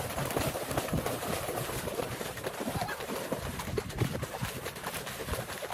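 Running footsteps splashing through shallow water: a quick, uneven run of splashes as feet strike and kick up water.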